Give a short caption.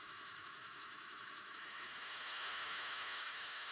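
Four-cylinder oscillating model marine engine running on compressed air, its exhaust a steady hiss.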